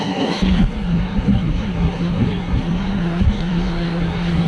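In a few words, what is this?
ambient hum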